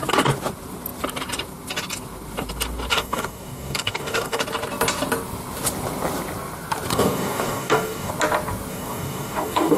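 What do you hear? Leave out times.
Steel parts of a homemade pipe rust-removal machine being assembled by hand: scattered clicks, knocks and light metal clatter as a clamp plate is set in place and a threaded knob is turned.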